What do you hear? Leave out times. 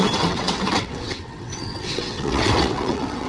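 Automated side-loader garbage truck running steadily, with a few knocks and clatters as its mechanical arm grabs and lifts a wheelie bin.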